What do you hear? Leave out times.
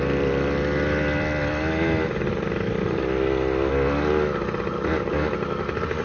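Motorcycle engine running under way, heard from on the moving bike.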